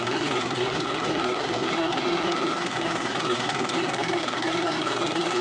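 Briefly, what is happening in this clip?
Film projector running: a steady mechanical whir with a constant whine, unchanging throughout.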